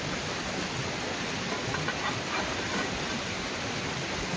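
Steady outdoor hiss, with a few faint light taps and scrapes about halfway through as a steel pry bar is worked against a mini excavator's rubber track to lever it back on.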